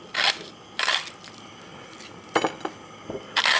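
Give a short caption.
Hand pepper mill grinding peppercorns in a series of short bursts, one per twist.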